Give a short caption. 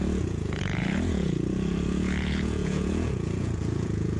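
250 cc enduro motorcycle's single-cylinder engine running under load while riding through snow, its revs rising and falling, held in first gear because the gear shift lever is broken.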